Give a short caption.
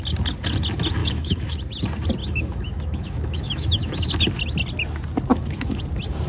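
A brood of newly hatched chicks peeping in quick, overlapping high calls, with occasional low clucks from the mother hen among them. A steady low hum runs underneath.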